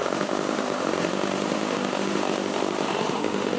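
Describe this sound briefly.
Poulan Super chainsaw's two-stroke engine running just after a cold start, revved up and down over and over.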